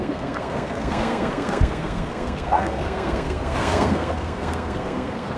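Water sloshing and splashing steadily around the legs of many people wading waist-deep through it, with two brief knocks about two and three seconds in.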